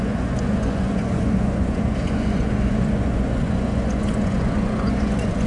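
Room tone of a large hall: a steady low hum with a constant low tone and a few faint clicks.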